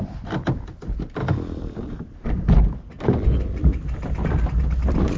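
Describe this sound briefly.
Fat bike on a wooden boardwalk: irregular knocks and thunks as the tyres roll over the planks.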